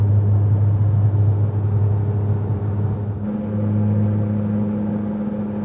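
A small propeller aircraft's engines droning steadily, heard from inside the cabin. About three seconds in, the drone changes to a fuller note with a higher hum added.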